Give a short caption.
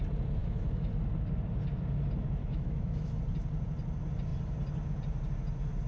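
Diesel engine drone and road noise heard inside a moving semi-truck's cab, steady throughout.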